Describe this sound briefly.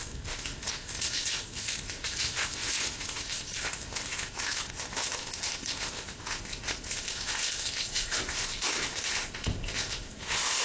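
Foil baseball card packs being crinkled and torn open by gloved hands, with cards handled in between.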